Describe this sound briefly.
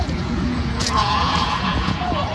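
Geese honking now and then in short calls over a steady outdoor background.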